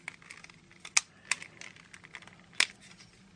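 Plastic joints and panels of a Bandai Digivolving Spirits Agumon/WarGreymon transforming figure clicking as its hinges are shifted and folded by hand. There are a handful of short, sharp clicks, the loudest about two and a half seconds in.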